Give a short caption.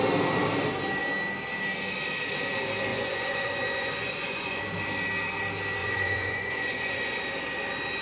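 Kirby G4 upright vacuum cleaner with a 10-blade aluminium fan, running on carpet. It makes a steady high whine over a lower drone, and the sound shifts a little as the vacuum is pushed back and forth.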